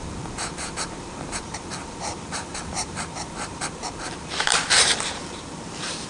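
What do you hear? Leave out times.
Pencil writing on journal paper: a run of short, quick scratching strokes.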